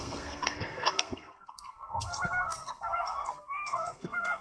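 A distant flock of flamingos calling: a faint, continuous chorus of many short, wavering, goose-like honks overlapping one another, with a few faint clicks among them.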